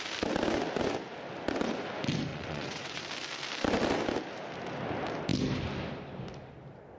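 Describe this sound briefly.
Professional aerial firework display.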